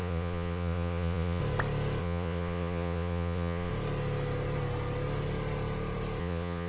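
Polaris RZR side-by-side's engine running steadily at moderate speed, easing off slightly near the end.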